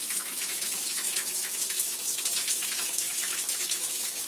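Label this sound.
running water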